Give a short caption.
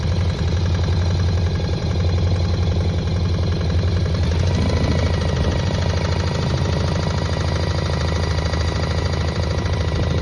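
Boat engine running steadily, a loud low pulsing drone with a faint whine above it.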